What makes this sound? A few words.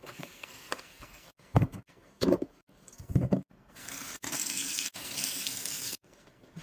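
water tap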